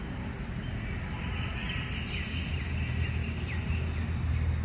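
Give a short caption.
Outdoor park ambience: a steady low rumble of distant traffic, with a few faint bird chirps.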